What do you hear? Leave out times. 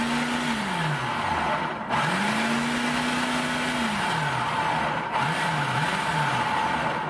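A few clicks and knocks as the plastic lid is fitted onto a food processor.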